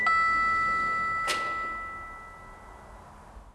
Elevator ding dong
Always open for feedback, always trying to learn.